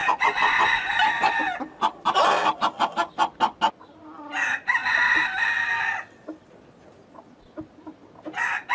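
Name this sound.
chicken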